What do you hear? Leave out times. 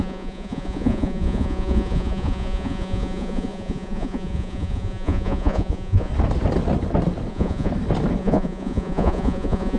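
Trek 29er mountain bike running fast down a rough dirt trail: tyres rumbling over the ground and the bike rattling and clattering over bumps, with wind buffeting the handlebar-mounted microphone.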